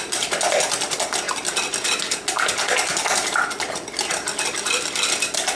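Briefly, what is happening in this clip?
Wire whisk beating thick pastry cream in a glass bowl, its wires clicking rapidly and unevenly against the glass as butter is worked into the cream.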